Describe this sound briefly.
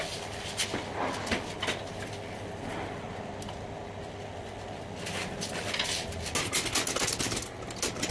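Cargo strap buckle clicking as the webbing strap is cinched tight around a cabinet on a hand truck. A few scattered clicks come first.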